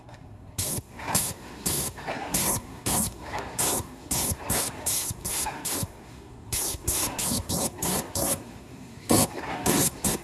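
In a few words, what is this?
paint sprayer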